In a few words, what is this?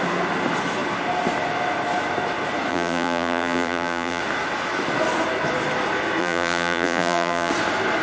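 background noise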